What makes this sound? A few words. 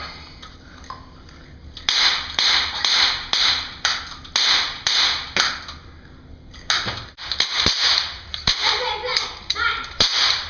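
cap gun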